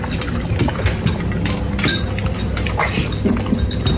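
Small dogs eating from their food bowls: irregular clicks and clinks of chewing and of bowls being nosed, with a few brief low sounds among them.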